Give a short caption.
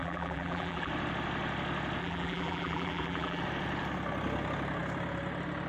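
John Deere 5050D tractor's diesel engine running hard under load, pulling a trailer up a muddy slope with the front end lifting.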